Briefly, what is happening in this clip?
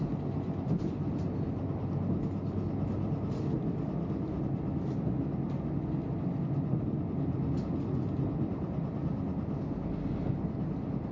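Inside the cabin of a KiHa 54 diesel railcar under way: a steady drone of the engine and the running gear on the rails, with a few faint clicks.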